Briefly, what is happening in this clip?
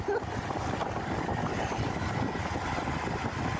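Vehicle driving along a rough, stony dirt road: engine and jolting road rumble.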